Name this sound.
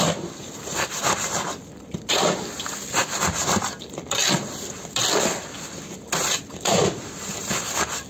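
shovel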